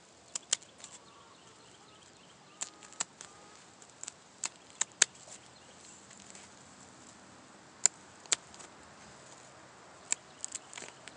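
Scissors snipping through a hen's wing flight feathers: about a dozen sharp snips, irregularly spaced and some in quick pairs, as the wing is clipped to stop the bird flying.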